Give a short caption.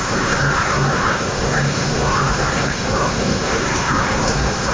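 Aquarium filter water trickling and dripping over a steady background hum, with a couple of soft low knocks.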